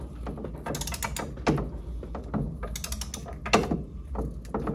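Ratchet head of a Craftsman click-type torque wrench clicking in short, irregular runs as it is swung back and forth, winding down the bearing carrier retainer nut on a Mercruiser lower unit before the set 100 lb-ft is reached.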